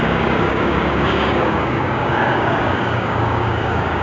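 Steady busy-street background noise, mostly traffic running.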